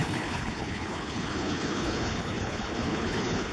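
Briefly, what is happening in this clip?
River rapids rushing over rocks, a loud steady hiss of white water.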